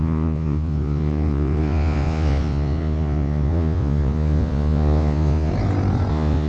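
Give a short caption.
Small motorcycle engines running under way, heard from a moving bike, their note rising and falling with throttle and gear changes.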